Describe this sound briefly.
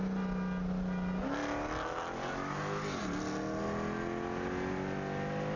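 Two V8 muscle cars, a Dodge Charger with a 392/426 stroker Hemi and a Camaro ZL1, accelerating at full throttle in a roll race, heard from inside a moving car with road and wind noise.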